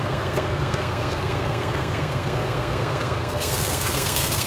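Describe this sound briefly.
Food being handled and mixed in a bowl: irregular clicks, knocks and rustling as bean sprouts are tossed.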